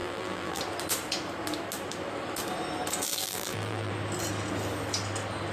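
Melted ghee heating in a hot stainless-steel kadai, with a faint hiss and scattered small pops and crackles, a few together just past the middle. A low steady hum comes in about two-thirds of the way through.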